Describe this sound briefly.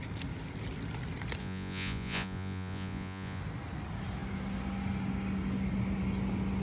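Steady low background rumble of airport terminal noise.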